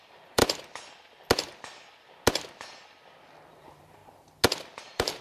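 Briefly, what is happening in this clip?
CMMG MK47 AR-15 rifle in 7.62x39 firing unsuppressed in semi-auto, sharp single shots each with a short echo.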